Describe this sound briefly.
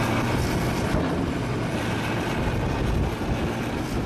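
Truck-mounted guillotine pavement breaker at work, its engine running steadily.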